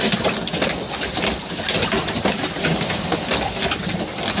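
Cabin of a Hurley 22 sailing yacht under way in a choppy sea: irregular creaks, short low squeaks and knocks from the boat, over the wash of water along the hull.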